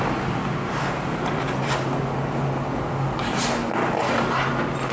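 A 24 V stop solenoid being handled and turned over on a tabletop: scattered handling knocks and rustles of its metal body, bracket and wires, with the loudest couple of sharp knocks about four seconds in. A steady low hum sits underneath.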